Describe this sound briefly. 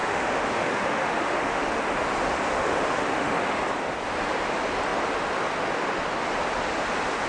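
North Sea surf breaking and washing steadily onto the beach.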